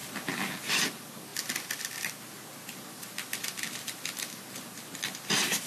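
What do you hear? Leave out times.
Small pointed scissors snipping through thin paper in short, irregular cuts, each a crisp click, with brief soft shearing and rustling of the sheet in between. Quiet overall.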